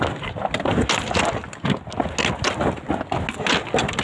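Footsteps crunching and scraping on loose rock and gravel, with stones clattering underfoot in an irregular run of crunches.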